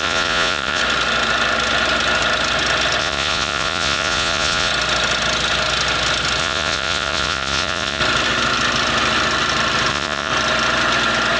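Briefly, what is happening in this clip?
Vibratory plow's engine running steadily, with several held steady tones and no change in level, while the plow pulls irrigation pipe and wire underground.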